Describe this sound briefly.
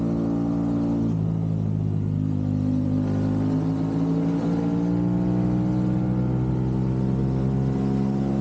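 Aprilia RS660's 659 cc parallel-twin engine through a low-mounted Mivv Delta Race exhaust, pulling through the gears on a ride.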